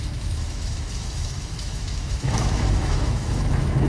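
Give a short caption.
Motorboat under way.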